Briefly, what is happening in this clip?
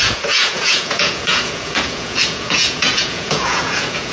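A spoon knocks and scrapes against a metal saucepan as thick mashed potatoes are beaten.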